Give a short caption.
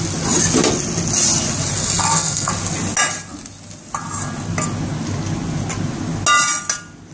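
A steel spatula stirs and scrapes potato-vegetable masala sizzling in a hot steel kadai.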